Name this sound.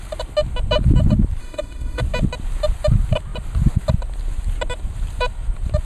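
metal detector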